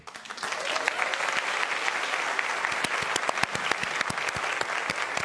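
Studio audience applauding, the clapping swelling in about half a second in as a low rumble dies away.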